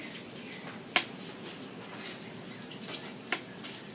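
Two short, sharp clicks about two and a half seconds apart, from handling a nasogastric tube while checking it for kinks; otherwise near silence.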